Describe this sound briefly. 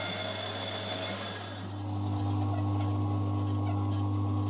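Metal lathe running, a carbide tool turning down a small metal pin in repeated passes. A constant low hum runs under a high steady whine that comes and goes, alternating with a lower tone several times.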